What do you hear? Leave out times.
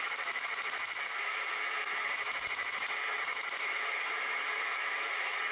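Hand hammer striking a red-hot steel knife blank on an anvil, the blows coming so fast they run together into a continuous ringing clatter.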